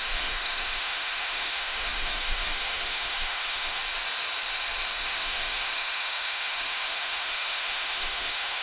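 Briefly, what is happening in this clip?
Power drill running steadily as it stirs epoxy resin in a plastic cup: a steady hiss with a thin high whine, its loudness rising and falling unevenly.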